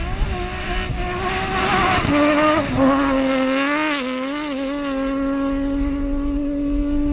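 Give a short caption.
Rally car engines on a gravel stage.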